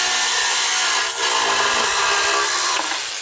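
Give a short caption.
Corded jigsaw cutting a round hole through the thin steel of an ammo can lid, a loud harsh buzz.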